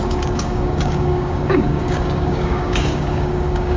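Several people biting and chewing Pringles pizza-flavoured potato crisps: irregular crisp crunches and crackles, over a faint steady hum.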